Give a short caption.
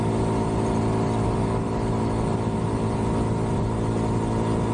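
Motorcycle engine running at a steady cruise.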